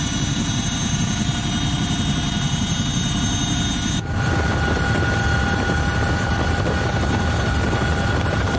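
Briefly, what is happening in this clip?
Steady drone of a CH-47 Chinook helicopter heard from inside its cabin in flight.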